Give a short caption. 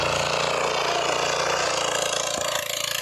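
Power weeder's small engine running continuously, its note and loudness shifting several times as it works.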